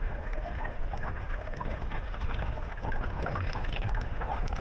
Recording of the river Orne, in a pastoral scenery.
Recorded underwater with a DIY hydrophone.